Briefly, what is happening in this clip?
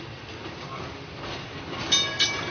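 Los Angeles Railway streetcar rolling slowly on curved track with a low rumble.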